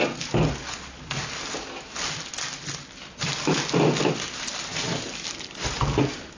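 Plastic bubble wrap and sheeting crinkling and rustling in irregular bouts as a taped, bubble-wrapped package is handled, with a few light knocks.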